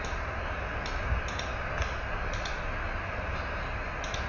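Several faint, sharp computer mouse clicks at irregular intervals over a steady low hiss of microphone background noise.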